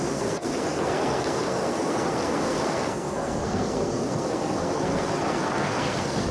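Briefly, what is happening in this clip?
Small motorboat running steadily at speed, its engine a low hum under heavy wind buffeting on the microphone and water rushing past the hull.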